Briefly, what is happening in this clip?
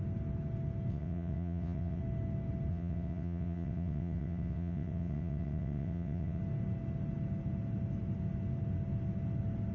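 Boeing 787-9 cabin noise during the climb after takeoff, heard from a window seat beside the wing: a loud, steady rumble of the General Electric GEnx-1B turbofans and airflow, with a few steady whining tones over it.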